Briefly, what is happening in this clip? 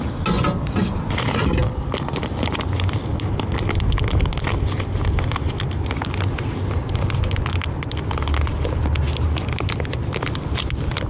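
Metal parts of a furnace inducer-motor assembly being handled: scattered clinks, knocks and scrapes at irregular intervals.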